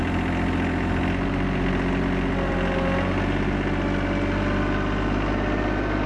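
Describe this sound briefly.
Diesel engine of an RK24 subcompact tractor running steadily, its note shifting a few times as the backhoe arm is worked.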